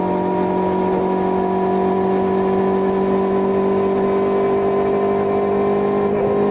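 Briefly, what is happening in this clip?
Benelli TNT600i's inline-four engine pulling steadily in gear, its note rising slowly as the bike gathers speed.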